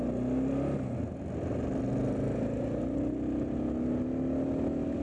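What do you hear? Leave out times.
Motorcycle engine accelerating.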